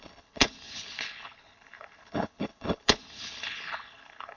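Two single shots from a mud-caked AR-15 rifle in 5.56 mm, about two and a half seconds apart. Each is followed by an echo that fades over about a second.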